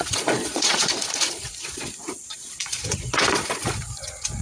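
Dry firewood branches clattering and cracking as they are gathered by hand into a bundle: a scatter of sharp knocks, the loudest about three and a half seconds in.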